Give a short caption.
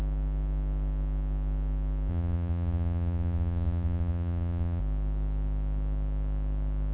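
Loud, steady low electrical hum with a buzzy edge from the sound system or recording feed, typical of mains hum from a faulty connection.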